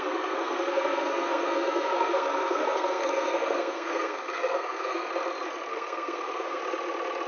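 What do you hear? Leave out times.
JCB 3DX backhoe loader's diesel engine running steadily under load while the machine pushes earth with its front loader bucket.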